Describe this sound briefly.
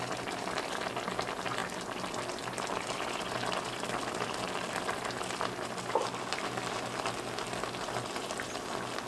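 Spaghetti simmering in a creamy liquid in an enamelled pot, bubbling steadily.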